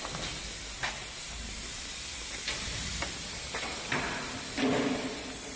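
Scattered light knocks and clicks from handling work on a truck cab, over a steady background hiss; the loudest knock comes about five seconds in.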